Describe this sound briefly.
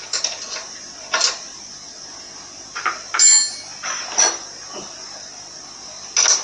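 Small metal clicks and clinks in short clusters from hand work on a scooter engine, tools and parts knocking together.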